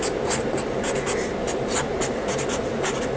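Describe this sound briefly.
Black felt-tip permanent marker writing capital letters on a paper card.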